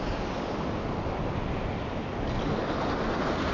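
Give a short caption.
Sea waves breaking on a beach.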